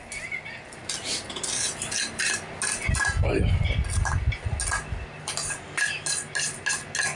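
Plastic serving utensils clicking, tapping and scraping against a stainless steel bowl as food is picked out of it. There is a quick run of light clicks, and a heavier scraping, handling stretch about two and a half to three and a half seconds in.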